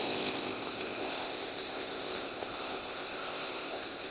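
A 42cc Homelite chainsaw engine, a small two-stroke, idling steadily on a friction-drive motorized bicycle.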